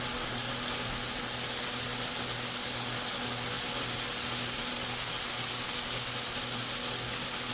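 Chicken drumsticks frying in a pan of hot oil: a loud, steady sizzle, with a steady low hum underneath.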